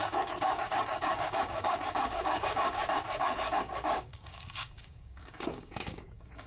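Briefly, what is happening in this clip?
Hacksaw blade sawing into the bead of a used motorcycle tyre, through rubber to the steel bead wire inside, in rapid back-and-forth rasping strokes.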